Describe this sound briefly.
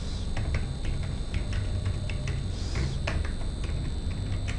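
Computer keyboard keys clicking in irregular runs as commands are typed, over a steady low background hum.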